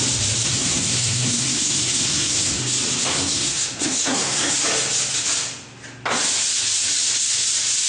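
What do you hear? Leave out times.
Sanding of the putty-filled joints on a gypsum-board ceiling, a steady scraping hiss.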